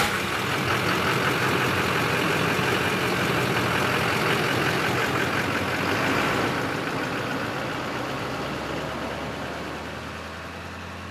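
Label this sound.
engine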